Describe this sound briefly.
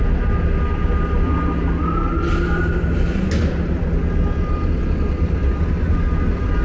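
Busy city street traffic.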